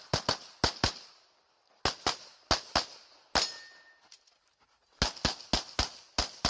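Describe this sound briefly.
A 9mm CZ Shadow 2 pistol firing strings of rapid shots, many in quick pairs, about thirty in all.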